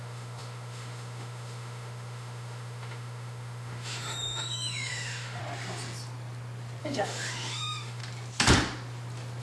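Front door hinges squealing with falling pitch as the door swings open, about three and a half seconds in and again about six and a half seconds in. A single loud bang follows near the end, over a steady low hum.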